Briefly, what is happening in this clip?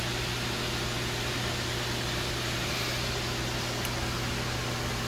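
Steady room machinery noise: an even fan-like whir over a constant low hum.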